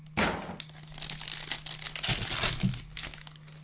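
Foil-wrapped hockey card pack being torn open and crinkled by hand: a run of crackling, rustling rips, the loudest just after two seconds in.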